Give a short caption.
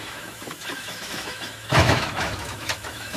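Erie steam shovel at work: steam hissing in surges over the clatter of its machinery.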